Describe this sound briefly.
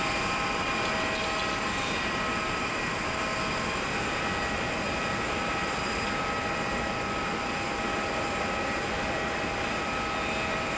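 Boeing 787-8's two GEnx turbofan engines at takeoff power during the climb-out: a steady jet rumble and rush, with several thin whining tones coming and going above it.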